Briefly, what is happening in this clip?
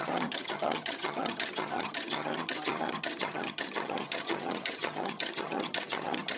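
8 PS MODAG stationary gas engine running, with a fast, even mechanical clatter from its valve gear and moving parts.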